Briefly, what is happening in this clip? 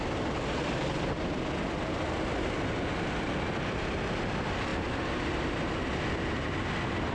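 Racing go-kart engine running hard, heard onboard from the kart at close range, loud and steady as the kart laps the circuit, its pitch shifting slightly through the corners.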